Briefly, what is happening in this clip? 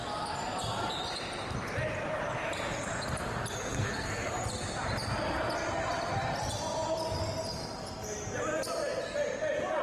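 Basketball bouncing on a wooden gym court during play, with players' voices calling out, echoing in a large sports hall.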